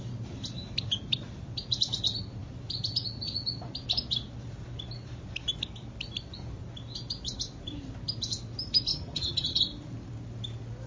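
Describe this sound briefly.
Himalayan (grey-crowned) goldfinch singing: a long run of rapid twittering and trills.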